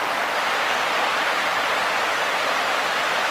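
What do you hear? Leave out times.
Steady hiss of splashing, rushing water from a small fountain-type geyser spouting at the river's edge.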